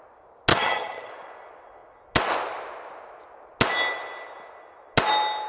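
Four shots from an HK45 .45 ACP pistol, about a second and a half apart, each followed by a long fading echo. After the fourth the slide locks back on the empty magazine.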